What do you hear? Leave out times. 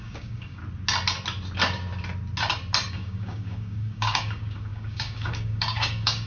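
Wrenches and a steel axle nut clinking and knocking as a small wheel is mounted and tightened onto an air compressor's axle: an irregular run of light metal clicks and knocks over a low steady hum.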